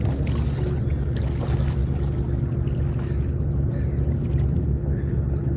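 A boat motor running at a steady low drone, with a hum held at one pitch and no change in speed.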